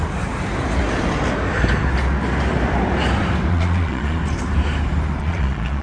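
Wind buffeting the microphone: a steady low rumble with an even hiss over it.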